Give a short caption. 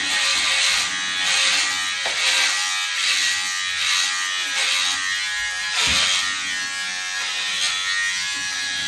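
Electric hair clippers buzzing steadily while cutting hair, with irregular short rasps over the buzz as the blades bite into the hair.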